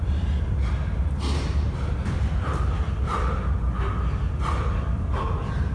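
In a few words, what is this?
breathing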